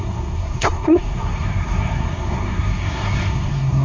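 Steady low outdoor rumble on a body-worn camera's microphone. About a second in it is broken by one sharp, brief sound and then a single short spoken word.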